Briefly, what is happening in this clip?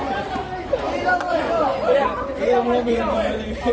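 Chatter of several people talking at once around a boxing ring, with no single voice standing out.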